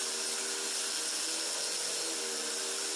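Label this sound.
vacuum cleaner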